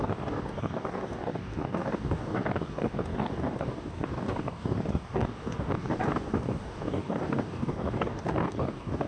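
Wind buffeting the microphone of a moving camera in loud, irregular gusts, over the road noise of car traffic driving alongside.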